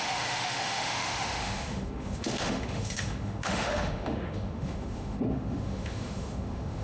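Hand-held hair dryer blowing steadily, then switched off about one and a half seconds in. It is followed by three short knocks or clatters.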